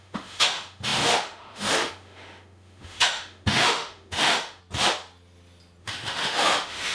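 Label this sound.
trowel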